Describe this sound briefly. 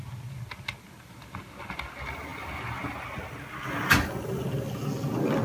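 Model diesel switcher locomotive running along the track.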